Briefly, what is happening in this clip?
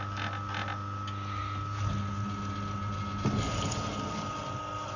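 Small metal lathe running with a steady motor hum and whine while a 3/8" UNC tap in the tailstock chuck cuts a thread into a high-tensile steel bolt.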